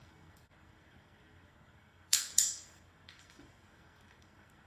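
A pet-training clicker pressed and released, two sharp clicks about a quarter second apart a little over two seconds in, marking the cat touching the target stick.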